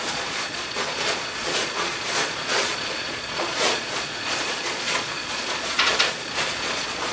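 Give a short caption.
Acetone-dampened paper towel rubbed over fingernails to wipe off cuticle remover: brief, scattered rustling swipes over a steady background hiss.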